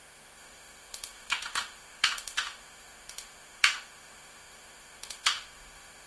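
Computer keyboard keys and mouse buttons clicking sparsely, the shortcut presses and clicks of extrude-and-scale 3D modelling: a dozen or so short, sharp clicks, some in quick runs, the sharpest about four seconds in, over a faint steady hiss.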